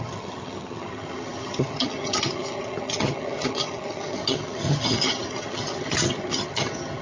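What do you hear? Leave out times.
Pliers and a TV's metal-shielded IF module circuit board being handled.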